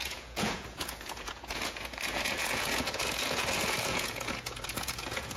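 Plastic bag of shredded cheddar cheese crinkling as it is handled, a dense crackle loudest in the middle.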